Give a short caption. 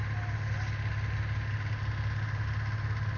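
A steady low mechanical hum under a light hiss.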